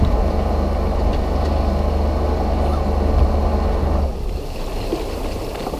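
Sailing yacht's inboard diesel engine running slowly, a steady low rumble heard from near the helm. About four seconds in the rumble drops away, leaving a quieter wash of water and wind.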